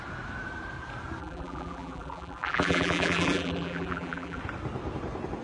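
A loud burst of rapid automatic gunfire, less than a second long, about two and a half seconds in, with an echo trailing off after it.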